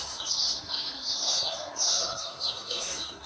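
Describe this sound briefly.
Small birds chirping continuously, many rapid, overlapping high chirps.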